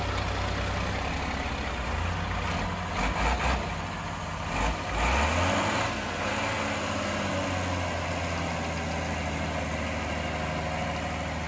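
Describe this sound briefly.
Diesel engines of an MB Trac 1400 turbo tractor and a Mercedes-Benz Unimog running under heavy load, towing two loaded trailers over soft ground.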